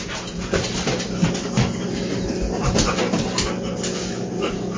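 A dog sniffing and panting in short, irregular breaths while it searches for a hidden scent.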